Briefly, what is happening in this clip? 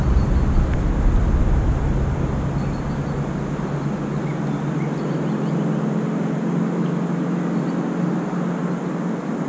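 Steady drone of a distant engine, a low hum that shifts slightly in pitch.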